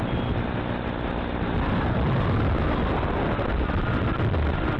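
Brushless motors and propellers of a 240 mm FPV racing quadcopter running hard in flight, a dense buzzing whine whose pitch rises and falls with the throttle, getting a little louder about two seconds in.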